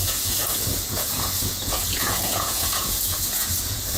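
Chickpea flour (besan) roasting in hot oil in a wok (kadai) while a silicone spatula stirs it: faint soft scraping and scattered light ticks over a low sizzle.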